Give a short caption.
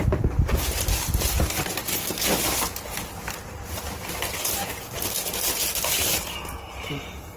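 Handling noise: rustling and clicking as hands move cables, test leads and tools on a dismantled TV's metal chassis. The noise thins out.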